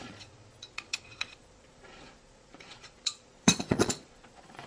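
Light metallic clicks and clinks from a zinc die-cast cable connector and the metal-clad cable being handled, with a cluster of sharper clinks about three seconds in.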